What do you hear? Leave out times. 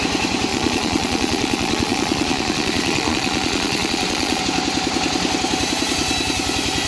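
Engine-driven vertical band-saw mill running steadily with a quick, even engine beat while waru planks are ripped lengthwise.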